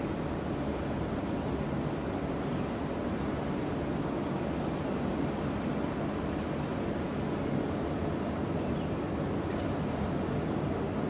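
Steady low rumble and hiss of distant airport noise, even throughout with no distinct events.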